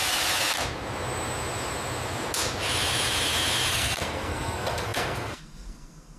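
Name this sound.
power tools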